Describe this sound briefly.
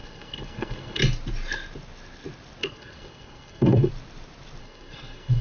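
Scattered metal clicks and knocks from pliers working a seized, rusty toilet tank bolt.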